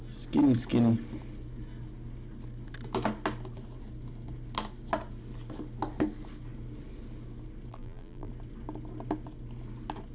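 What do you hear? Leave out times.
Cardboard trading-card box being handled and opened: scattered clicks, taps and scrapes as the lid comes off and the stack of cards is slid out, over a steady low hum.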